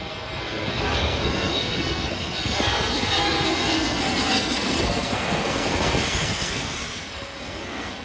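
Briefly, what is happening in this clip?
Twin-engine jet airliner passing low overhead on landing approach.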